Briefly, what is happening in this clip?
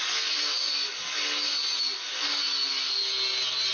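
Quick-release bar clamps being loosened and lifted off a freshly glued wooden cleaver handle: a run of irregular clicks and clacks.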